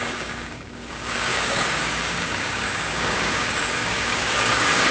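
Melted butter and sugar sizzling in a skillet as crushed cornflakes are poured in from a plastic bag; the sizzle drops away briefly about a second in, then returns steady.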